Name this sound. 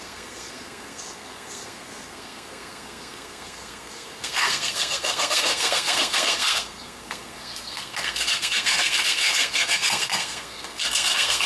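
hoop scraping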